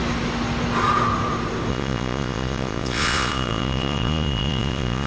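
A man breathing out hard three times, about two seconds apart, in time with the reps of a seated dumbbell shoulder press. A steady low rumble runs underneath.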